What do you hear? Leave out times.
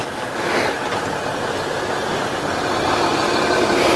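Land Rover Discovery 3 driving slowly closer on a muddy woodland track, its engine a faint, even noise that grows gradually louder as it approaches.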